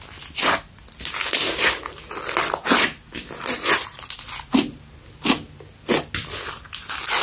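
Hands kneading, stretching and pressing a large mass of glossy slime studded with foam beads. The result is a string of short, irregular sticky squelches and pops, about one or two a second.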